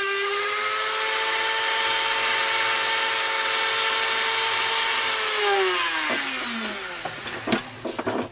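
Handheld rotary tool with a small cut-off disc: it grinds briefly against a plastic part, then runs free with a steady high-pitched whine. About five seconds in it is switched off and winds down, its pitch falling away, and a few clicks and knocks follow near the end.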